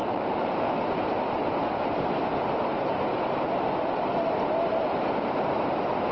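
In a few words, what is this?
rapids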